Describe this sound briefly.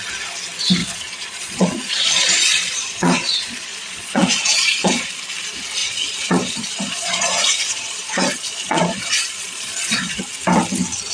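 Wooden spoon stirring chopped tomatoes in a small stainless steel pan, knocking and scraping against the pan at irregular intervals, over the sizzle of frying oil.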